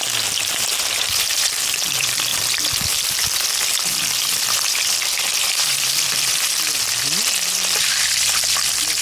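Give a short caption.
Chicken pieces deep-frying in hot oil in a wide pan: a steady, dense sizzle with fine crackling.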